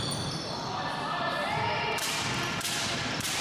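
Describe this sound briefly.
Basketball game in a sports hall: sneakers squeaking on the court and a ball bouncing, with voices.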